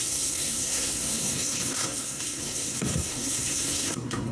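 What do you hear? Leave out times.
Plastic cling film pulled from its box and crinkled over a bowl.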